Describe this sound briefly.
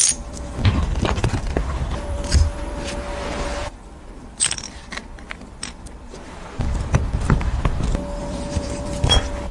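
Small steel watch parts, a case back and a crystal in its bezel ring, clicking and clinking at irregular intervals as they are handled and set down on a hard surface.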